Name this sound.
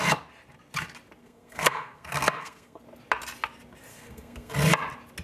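knife chopping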